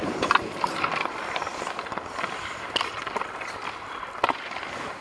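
Ice hockey skate blades scraping and carving on rink ice, with a few sharp knocks of a stick striking pucks.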